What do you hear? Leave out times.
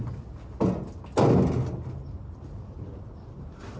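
Sheet-metal clanks and scraping as an old furnace's heat exchanger is worked loose and pulled out of its steel cabinet.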